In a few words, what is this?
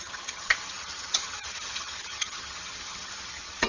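frying meat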